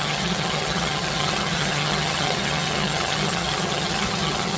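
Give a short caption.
Electric food processor running steadily, its blade grinding a dry ground-nut mixture in the bowl.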